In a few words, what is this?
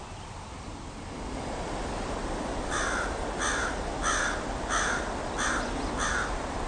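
crow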